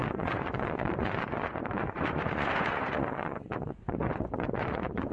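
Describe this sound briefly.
Wind blowing across the microphone: a loud, steady rushing that rises and falls in gusts.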